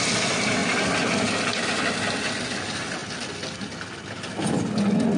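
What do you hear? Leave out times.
Mahindra Arjun 555 tractor's diesel engine running steadily.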